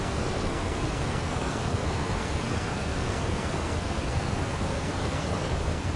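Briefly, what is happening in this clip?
Steady, even rushing noise with no pitch or rhythm, like a waterfall or pink noise.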